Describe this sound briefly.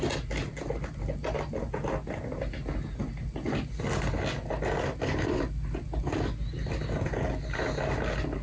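Fingertips scratching and rubbing over the rubber nubs of a golf shoe's spikeless outsole: a faint, irregular scratchy rustle made of many small clicks.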